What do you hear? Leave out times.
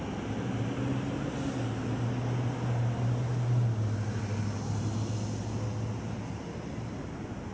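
Fire engine pulling away through street traffic: its engine runs amid the traffic noise.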